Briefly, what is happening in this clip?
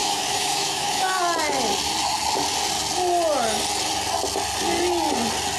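Small electric motors of toy Hexbug BattleBots whining steadily during a fight.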